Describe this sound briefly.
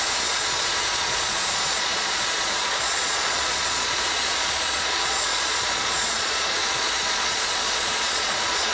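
Angle grinder with a flap disc grinding the thread off a steel M8 bolt.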